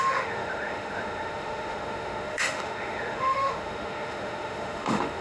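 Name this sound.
lighter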